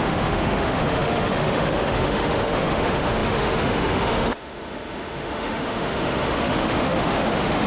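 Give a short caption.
Fast mountain river rushing over rocks and cobbles: a loud, steady rush of water.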